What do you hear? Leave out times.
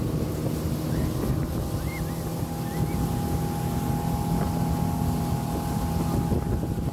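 Boat motor running steadily at cruising speed under tow load, a constant engine hum over the rush and churn of the wake.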